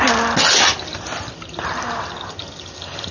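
Gritty potting substrate poured into a plant pot and worked in by hand. A short, loud rush of falling grit about half a second in, a softer trickle a second later, and light rustling between.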